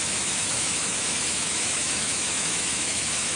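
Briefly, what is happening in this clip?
Muddy floodwater gushing from two large pump outlet pipes and splashing into a river: a loud, steady rushing noise.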